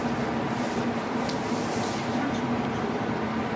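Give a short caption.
Steady hum of a coastal passenger ship's machinery heard from the open deck.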